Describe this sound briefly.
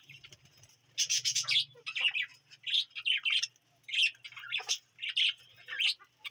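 A flock of budgerigars chattering.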